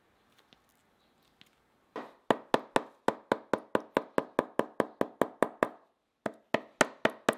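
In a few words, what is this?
hammer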